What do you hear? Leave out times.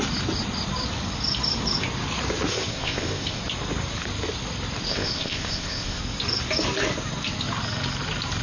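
Crickets chirping in short repeated pulses over a steady high insect drone, with scattered small mouth clicks and smacks from eating close by.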